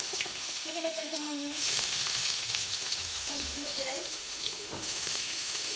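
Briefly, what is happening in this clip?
Sliced sausages frying in hot oil in a wok.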